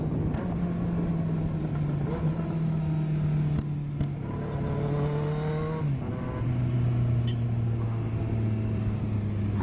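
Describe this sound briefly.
Motorcycle engine heard from on board at road speed, with wind rushing over the microphone.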